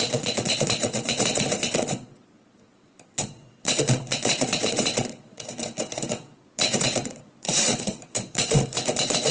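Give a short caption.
Typewriter keys struck in quick runs as lines of text are typed.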